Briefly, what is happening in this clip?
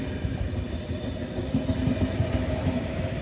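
ETR 700 Frecciarossa high-speed electric train moving slowly along a station platform.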